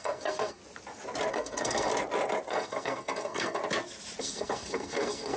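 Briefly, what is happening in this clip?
Mr. Heater Buddy portable propane heater being handled and tilted: plastic knocks, rubbing and rattling of its case and wire grille.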